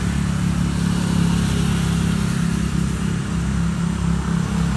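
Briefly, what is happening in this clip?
Low rumble of a motor engine.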